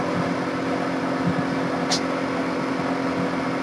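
Steady low mechanical hum of background room noise, with a single brief scratchy sound about halfway through.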